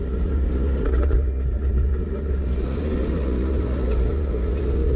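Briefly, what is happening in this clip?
Kubota B2601 compact tractor's three-cylinder diesel engine running steadily while the tractor drives slowly with a log held in its front grapple.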